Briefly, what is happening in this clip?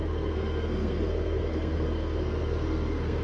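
A 42 hp LS compact tractor's diesel engine running steadily, with a deep low hum.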